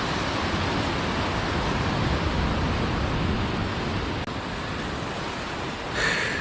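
Ocean surf washing over the rocks below a sea cliff, a steady hiss with wind buffeting the microphone. A brief sharper hiss comes near the end.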